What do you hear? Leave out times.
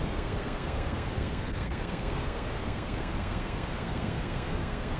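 Steady, unchanging noise track, an even hiss spread across all pitches with no tones or events in it.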